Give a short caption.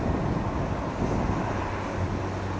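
Distant, steady rumble of a Boeing 737-800's CFM56 jet engines on final approach, with wind buffeting the microphone.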